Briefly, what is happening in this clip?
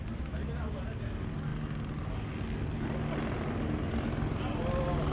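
Steady low rumble of police vehicle engines.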